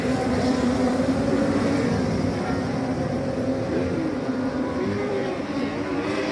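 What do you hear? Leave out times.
A pack of Formula 500 speedway cars racing on a dirt oval, several engines running hard at once with their pitch rising and falling through the corners.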